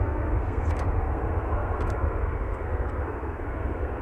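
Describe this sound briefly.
Airbus A330-200's twin GE CF6-80E1 turbofans at takeoff power: a deep rumble and roar from the jet on its takeoff roll, loudest as it passes and fading steadily as it pulls away down the runway toward liftoff.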